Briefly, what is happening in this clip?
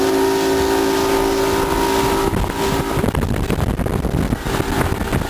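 Motorboat engine running with a steady hum.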